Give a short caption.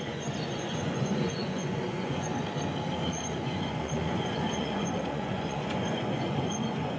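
Radio-controlled Liebherr 956 crawler excavator model driving on its metal tracks: a steady mechanical running noise with a thin high squeal.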